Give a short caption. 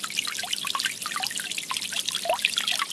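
A small homemade tabletop water fountain trickling steadily, with water dribbling from tubes into plastic cups and a glass bowl in a constant patter of small drips and splashes.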